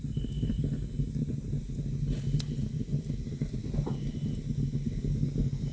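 Wood fire burning in a fireplace: a steady low rush of flames with hissing and a few faint crackles.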